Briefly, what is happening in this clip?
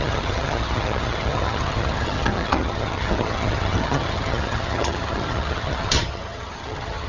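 Semi truck's diesel engine idling steadily.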